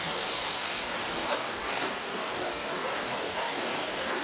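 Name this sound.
subway train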